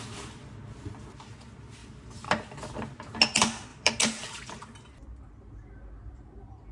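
Thick, wet seasoning sauce sliding out of a glass measuring cup into a glass food container, then the container's plastic lid set on and its locking clips snapped shut: a quick series of sharp clicks about two and a half to four seconds in.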